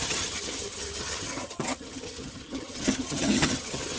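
Rustling and handling sounds, with a single sharp knock a little under two seconds in.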